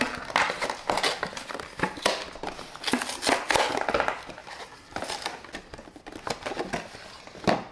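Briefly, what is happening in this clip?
Clear plastic blister packaging crinkling and its cardboard backing tearing as a toy monster truck is worked out of the package by hand, in irregular crackles and rips.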